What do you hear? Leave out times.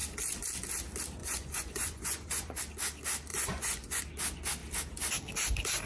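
Trigger spray bottle misting water over two owls for a bath.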